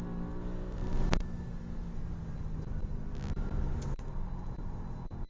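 Car engine heard from inside the cabin on a circuit lap, running steadily, then a sharp click about one and a half seconds in, after which the note drops to a rough rumble before picking up again near the end.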